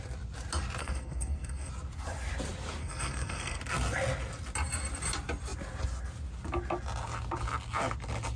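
Scraping and clicking of a screwdriver and the rubbery Sumo Spring being forced and pried into its metal mount over a van's rear axle, with a sharp click about half a second in and a run of louder scrapes midway.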